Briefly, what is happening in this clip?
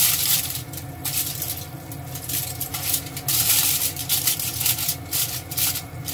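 Sauce bubbling and crackling in a frying pan of chicken and daikon at a simmer.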